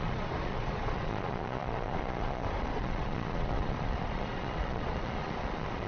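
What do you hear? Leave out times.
Interior running noise of a JR Kyushu 813 series electric multiple unit under way: a steady rumble of wheels on rail with a constant low hum.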